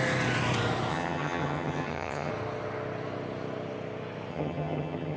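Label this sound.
vehicle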